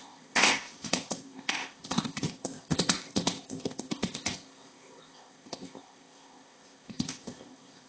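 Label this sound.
spoon and dough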